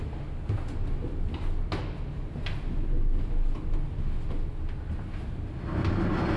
A ride in the elevator of the "City Center"